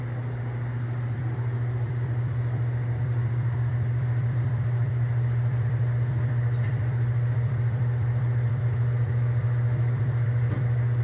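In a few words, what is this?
aquarium equipment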